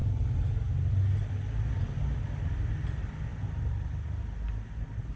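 A steady low rumble, with a couple of faint clicks from small parts being handled.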